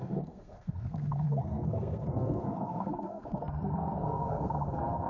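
Muffled underwater rumble and bubbling from scuba divers' regulators, heard through a waterproof camera housing, swelling in repeated low surges.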